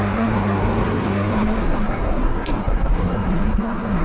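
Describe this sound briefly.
EGO LM1903E-SP 56V battery self-propelled lawn mower running with a steady hum while it is pushed across grass.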